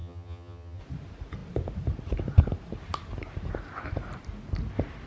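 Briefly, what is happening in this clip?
Shiba Inu gnawing on a wooden kamaboko board.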